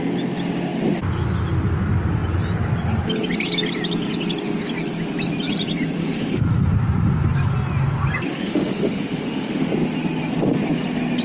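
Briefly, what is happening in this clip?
Outdoor ambience of students at a running track: scattered distant voices and shouts. The background noise changes abruptly several times.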